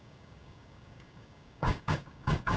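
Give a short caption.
Tennis ball knocking off rackets and court during a singles rally.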